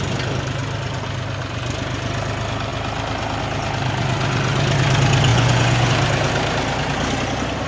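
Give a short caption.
John Deere tractor's diesel engine running steadily as it tows a trolley.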